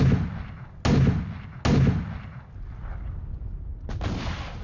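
Battlefield gunfire: three loud shots about a second apart, each with a long booming echo, then a weaker, duller blast a little after four seconds in.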